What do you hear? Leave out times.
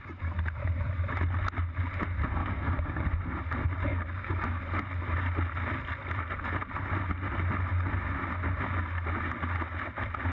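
Surf and whitewater rushing and splashing around a surfboard as it rides a wave, heard from a camera on the board's nose, with a steady low rumble under the hiss.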